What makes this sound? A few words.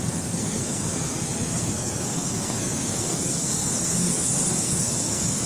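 cicada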